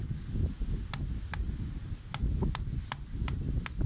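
Pliers striking a catshark's head again and again to kill it, on wooden decking. There are about eight sharp knocks at an uneven pace of two or three a second, over a low rumble.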